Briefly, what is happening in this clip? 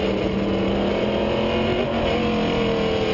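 Onboard sound of a vintage Lola sports-racing car's engine at race pace, its note climbing through the revs and dropping back again and again as the driver accelerates, shifts and brakes through the corners. A steady rush of noise runs underneath.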